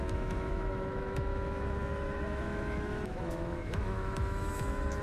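Motorcycle engine pulling steadily under way, its pitch climbing slowly with two brief dips a little past halfway, over the low rumble of wind on the handlebar-mounted microphone.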